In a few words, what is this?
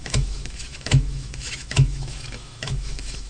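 trading cards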